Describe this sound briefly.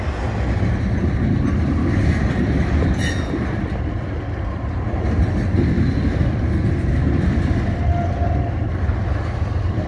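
Tank cars of a freight acid train rolling past: a steady rumble of steel wheels on rail with a few sharp clicks.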